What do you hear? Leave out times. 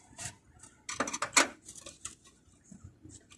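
Scattered small clicks, taps and scrapes, irregular and fairly faint, of a screwdriver and gloved hands working the wires and terminal screws inside an air-conditioning unit's control panel.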